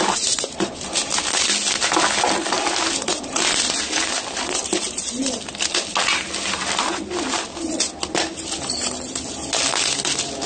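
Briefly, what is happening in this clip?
Dyed gym chalk blocks crushed and crumbled by hand: a dense, irregular run of crisp crunches and crackles, coming in clusters with brief lulls between squeezes.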